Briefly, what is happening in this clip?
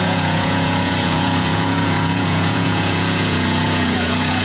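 Lifted mud truck's engine running hard at steady high revs while ploughing through deep mud and water.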